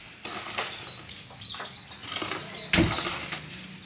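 A single heavy thud about three seconds in: an oil palm fruit bunch, lifted on a pole, landing on the load in a truck. Faint high bird chirps come before it.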